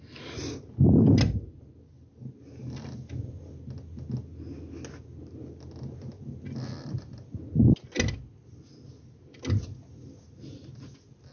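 A few knocks and thumps over a low steady hum; the loudest is a heavy thump with a sharp click about half a second in, with lighter knocks near the end.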